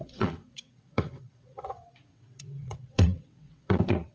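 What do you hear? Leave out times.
Handling noises: a handful of sharp knocks and thuds with brief rustling.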